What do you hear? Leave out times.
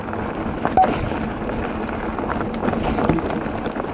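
Bicycle rolling along a gravel track: steady noise of tyres and wind.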